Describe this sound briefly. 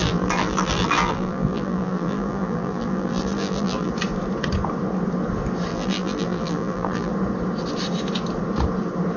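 A chef's knife halving small tomatoes held in the hand, the pieces dropping into a wooden mortar: faint scattered clicks and scrapes.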